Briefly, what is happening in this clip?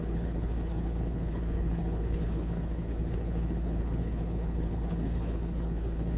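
A boat's engine running steadily, a constant deep drone with no change in speed.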